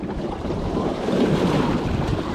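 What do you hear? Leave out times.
Water washing and splashing against wooden pilings close to the microphone, a steady rushing, with wind buffeting the microphone.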